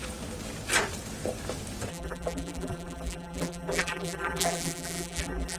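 Scattered small clicks, knocks and rustles of bottle, cup and food being handled at a table. The loudest is a sharp knock about a second in, with a cluster of smaller ones later on.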